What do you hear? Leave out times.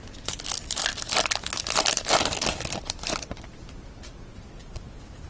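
A foil trading-card pack wrapper torn open and crinkled by hand.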